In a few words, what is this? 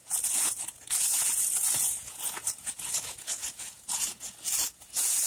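plastic bag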